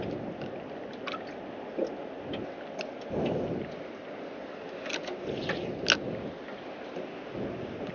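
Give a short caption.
Steady wind and water noise around a small aluminium boat drifting.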